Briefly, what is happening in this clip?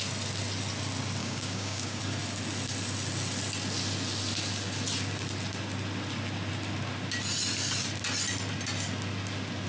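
Food sizzling on a teppanyaki griddle.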